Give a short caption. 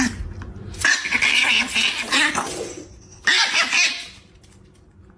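A person's voice in three short bursts of laughing and exclaiming, without clear words.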